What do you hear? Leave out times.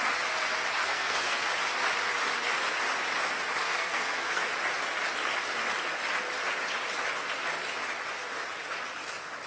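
Audience applauding.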